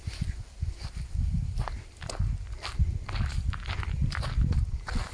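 A person's footsteps at a walking pace over gravel and grass: a run of irregular soft thuds with sharper crunches among them.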